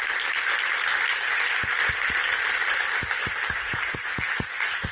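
Audience applauding steadily at the end of a lecture, with a run of soft low thumps from about two seconds in.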